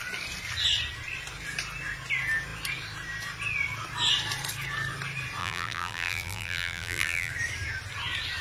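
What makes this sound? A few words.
birds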